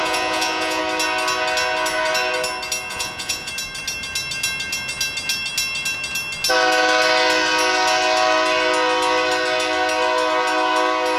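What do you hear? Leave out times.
CFNR 3GS21B genset locomotive's air horn sounding the grade-crossing signal: two long blasts, a short one and a long one.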